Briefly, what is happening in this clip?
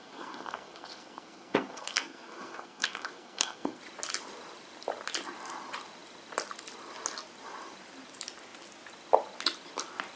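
Close-up eating: a man chewing and biting into chicken and flatbread, with many short, irregular mouth clicks and crunches.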